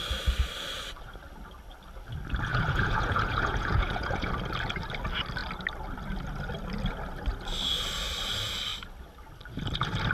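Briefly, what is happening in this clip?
Scuba diver breathing through a regulator, heard underwater.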